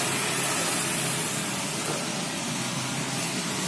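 Steady outdoor background noise: an even hiss with a low hum underneath, with no distinct events.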